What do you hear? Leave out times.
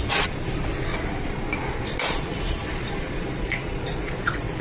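An egg shell being cracked with a kitchen knife over a glass bowl.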